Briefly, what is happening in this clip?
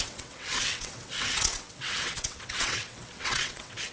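Irregular soft rustling and crinkling as hands gather small candy sequins from a parchment-lined tray and press them onto the side of a fondant-covered cake.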